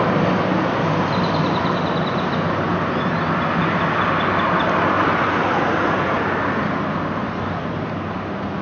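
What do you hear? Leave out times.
City street traffic.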